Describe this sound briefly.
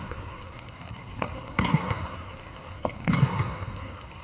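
Absolute Fireworks 'Silent Nite' low-noise 50-shot firework cake firing shot after shot.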